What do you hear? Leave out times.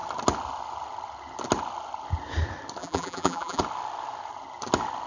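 Miniature single-cylinder four-stroke petrol model engine running slowly.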